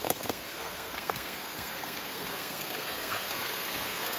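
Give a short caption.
A small forest brook running: a steady rush of water that swells and fades.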